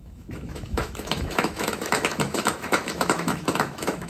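A small group of people clapping, beginning about half a second in and going on as an even spatter of claps.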